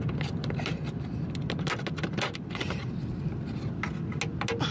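Sharp plastic clicks and snaps, six or so at uneven intervals, as push-type retaining clips are pried out of a truck's plastic inner fender liner with a trim clip removal tool.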